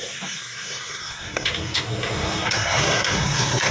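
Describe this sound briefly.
Scattered metal clicks and taps as bolts are fitted by hand through the lower mount of a front shock absorber (strut) on the steering knuckle.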